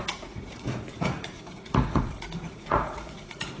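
A spoon stirring borax into hot water in a measuring cup, knocking against the cup in about four sharp clinks.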